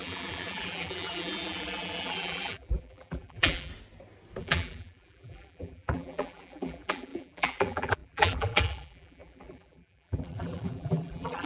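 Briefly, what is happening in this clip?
Cordless drill-driver driving screws in several short runs.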